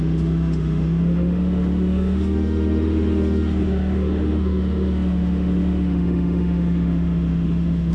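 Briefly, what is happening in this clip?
Polaris RZR side-by-side's engine running steadily under load at trail speed, heard from the cab.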